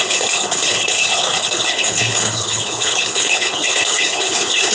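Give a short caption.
Wire whisk beating a runny sugar-and-oil mixture in a stainless steel bowl: a steady run of quick light clinks and scrapes of the wires against the metal.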